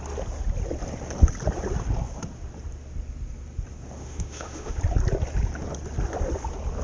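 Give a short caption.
Kayak paddle strokes, the blades dipping and splashing in calm water, with wind buffeting the microphone.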